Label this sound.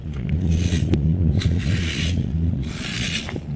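rake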